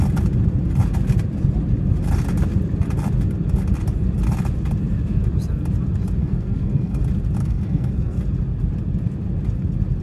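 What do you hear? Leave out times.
Jet airliner cabin noise on landing: a steady low rumble of engines and airflow as the plane comes in over the runway and rolls out.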